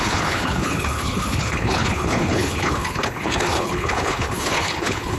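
Natural-gas Amrep automated side-loader garbage truck lifting a trash cart with its hydraulic arm and tipping it into the hopper: a hydraulic whine that slides down in pitch over the running engine, then clanks and knocks from about two seconds in as the cart is shaken empty.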